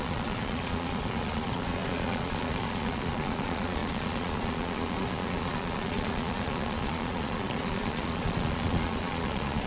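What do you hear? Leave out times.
Fishing boat's engine running steadily at a constant pitch, heard from inside the cabin, with a steady hiss over it.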